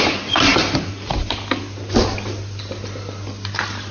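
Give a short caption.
A person chewing and smacking food close to the microphone.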